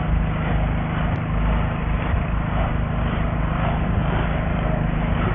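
Solar-panel cleaning robot running along a row of panels: a steady mechanical hum from its drive motor and brush, with a low unsteady rumble underneath.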